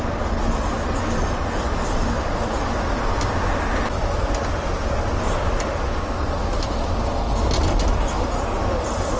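Steady road rumble inside an Olectra C9 battery-electric coach cruising at highway speed, with tyre and cabin noise and no engine note. There are a couple of brief knocks, the clearest about seven and a half seconds in.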